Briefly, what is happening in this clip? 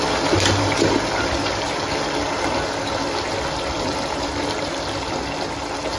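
Thick chicken gravy simmering in a pot, a steady bubbling hiss that slowly grows fainter as half-cooked rice is spooned over it. A handful of short taps from the serving spoon against the pot.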